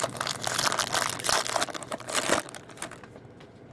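Foil wrapper of a 2013 Momentum football card pack crinkling and crackling as it is torn open by hand, a dense run of crackles for about two and a half seconds that then dies down.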